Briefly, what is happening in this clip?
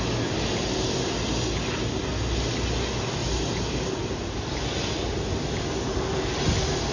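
Lion Air Airbus A330 on the move along the taxiway.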